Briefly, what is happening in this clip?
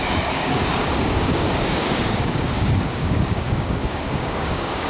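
LNER A4 Pacific steam locomotive 60019 'Bittern' passing at the head of its train of coaches, the wheels clattering over the rail joints with a steady high squeal on the curving track.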